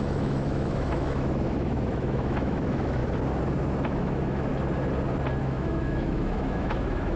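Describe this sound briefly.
Helicopter running nearby: a loud, steady drone of rotor and engine, with a few faint clicks. The tone shifts slightly a couple of times.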